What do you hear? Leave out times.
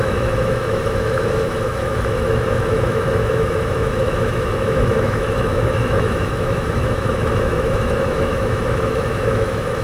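Motorcycle engine running steadily at cruising speed, heard from on board the moving bike.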